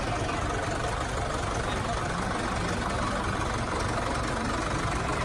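Ebro Super 55 tractor's engine idling steadily, with people talking around it.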